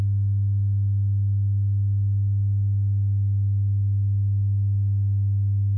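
A steady low-pitched hum, one unchanging tone with faint overtones above it.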